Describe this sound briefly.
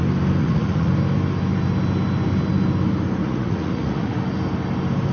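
MAN Lion's City Euro 6 city bus driving along, heard from inside the passenger cabin: its D0836 inline-six diesel and Voith DIWA 6 automatic gearbox run steadily.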